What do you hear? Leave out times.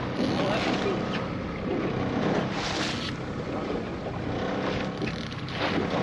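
Outboard motor running steadily under wind on the microphone and the wash of sea water. A few louder splashing rushes come from a hooked coho salmon thrashing at the surface beside the boat.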